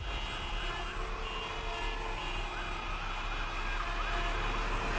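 City street traffic noise with an emergency-vehicle siren wailing up and down, starting suddenly just after the opening.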